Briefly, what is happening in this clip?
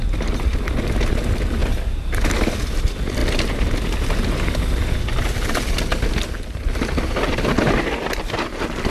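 Mountain bike riding fast down a dirt singletrack: wind buffeting the camera microphone over the crunch and rattle of tyres and bike on the loose, dry trail.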